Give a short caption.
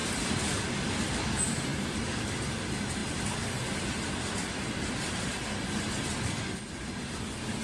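Freight train of rail tank wagons rolling past at close range: a steady rumble and rattle of wheels on the rails.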